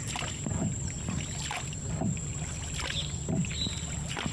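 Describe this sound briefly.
Small wooden boat being paddled on calm water.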